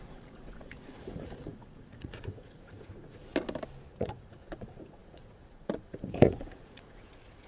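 Scattered knocks, clicks and rubbing from a spinning rod and reel being handled in a plastic kayak, with one sharper knock about six seconds in.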